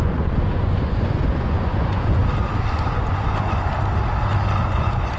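Wind buffeting the microphone of a camera on a moving bicycle: a steady, gusty low rumble.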